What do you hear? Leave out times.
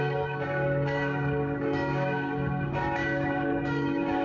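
Three of the four church bells cast by Otto in 1964, tuned to C-sharp, F-sharp and A-sharp, ring together as a swinging peal.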